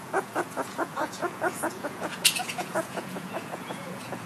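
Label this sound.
puppy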